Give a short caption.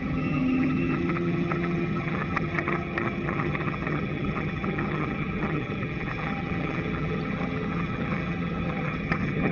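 Motor vehicle engine running under steady road and wind rumble.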